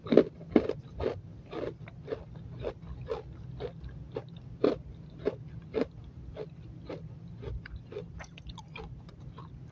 Sound effects > Human sounds and actions
Person eating and chewing food